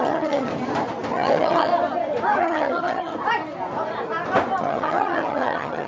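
Several people chattering and talking over one another, with a few sharp knocks from the knife chopping through the fish.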